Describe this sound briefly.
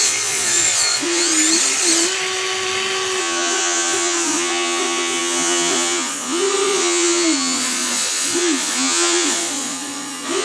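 Electric motors of a Huina RC excavator whining as the boom, arm and bucket are worked.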